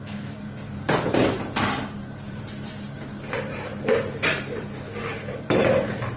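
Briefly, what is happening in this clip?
Kitchenware clattering at the sink: a plastic tray and utensils knocked against the counter and sink, with about eight sharp knocks.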